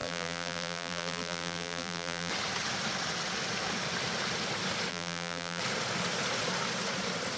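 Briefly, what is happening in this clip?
Creek water rushing and splashing in a steady wash that grows gradually louder.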